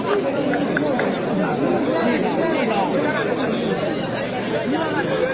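Large crowd of spectators chattering: many voices talking over one another in a steady babble, with no single voice standing out.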